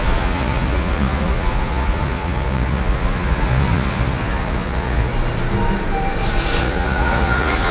Zhonghua Rd., Hualien City - walking on the Road
walking on the Road, Various shops voices, Tourists, Traffic Sound